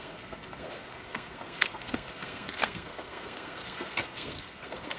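Wind on the microphone and wind-driven chop lapping against a bass boat's hull, a steady rushing noise. A few short sharp sounds stand out, about two, three and four seconds in.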